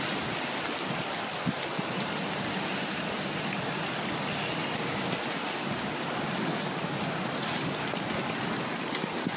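Light icy snow pattering steadily on dry leaves and grass, a fine even hiss like light rain, with a few faint scattered ticks.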